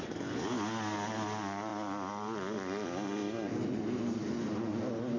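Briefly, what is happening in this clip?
Sidecar motocross outfits' engines running hard on the track.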